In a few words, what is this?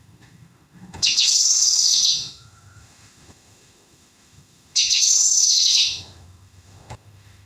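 leafbird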